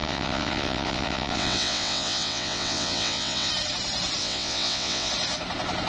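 Engine of a homemade circular saw bench running steadily and driving the large saw blade. A higher hiss rises and fades a few times over the engine.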